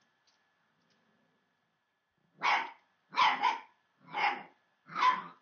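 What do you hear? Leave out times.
Entlebucher Mountain Dog barking.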